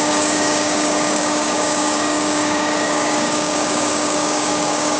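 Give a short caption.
EVA sheet extrusion line running: a steady machine hum with one strong steady tone and fainter tones above it, with occasional faint ticks.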